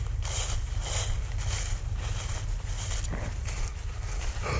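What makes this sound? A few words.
footsteps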